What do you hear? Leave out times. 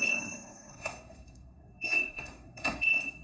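KingSong KS-14C electric unicycle sounding its warning alarm.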